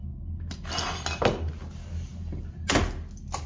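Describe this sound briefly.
Utility knife scoring a vinyl plank along a plastic speed square.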